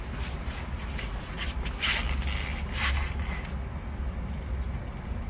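Wind rumbling steadily on the microphone, with a handful of short scratchy sounds in the first half, the loudest about one and a half and two and a half seconds in.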